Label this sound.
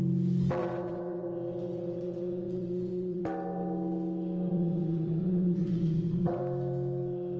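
temple bell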